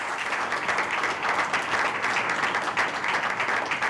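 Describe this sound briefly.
Audience applauding.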